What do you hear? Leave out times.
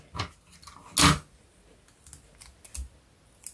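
Folded origami paper being handled, rustling and crinkling.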